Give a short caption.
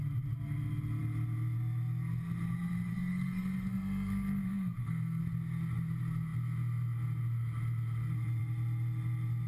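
Kawasaki ZX-6R inline-four sportbike engine running at a steady cruise on the road.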